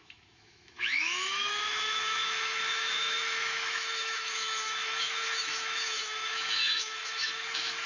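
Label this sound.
rotary tool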